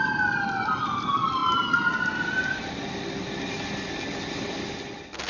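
Emergency vehicle siren wailing, two sliding tones crossing each other, fading out about halfway through, over a steady rushing noise. A brief burst of hiss comes just before the end.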